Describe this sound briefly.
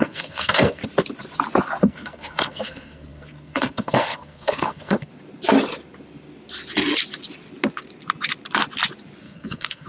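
Hands unpacking sealed cardboard trading-card boxes: plastic wrapping crinkling and tearing, with many sharp taps and clicks as the boxes are handled and set down.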